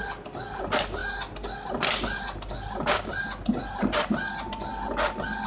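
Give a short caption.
Epson L210 inkjet printer feeding a sheet and printing.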